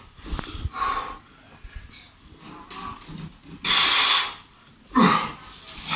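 Heavy breathing from a man straining through one-arm kettlebell shoulder presses. Two loud, hissing exhales come at the start and about three and a half seconds in, with shorter, quicker breaths between and after.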